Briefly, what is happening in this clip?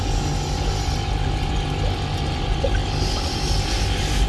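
Aquarium pump running: a steady low hum with one constant higher tone over it, and water moving in the tank.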